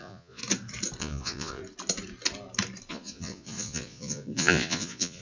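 Rapid, irregular light clicking, several clicks a second, with faint voices underneath.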